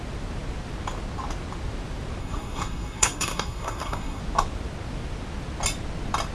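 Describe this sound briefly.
Screwdriver clicking and scraping against the inside of a chrome bullet-mirror cup while driving a screw into the mirror pedestal.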